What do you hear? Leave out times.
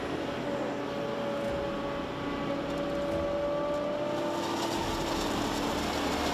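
Heavy farm machinery running: big engines under load.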